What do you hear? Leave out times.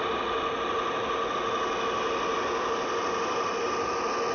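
1/14-scale RC Scania truck driving, its motor and drivetrain giving a steady mechanical whine.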